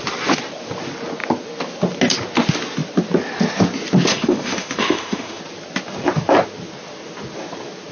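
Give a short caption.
A cat batting at Lego minifigures hung on strings and pawing into a school bag.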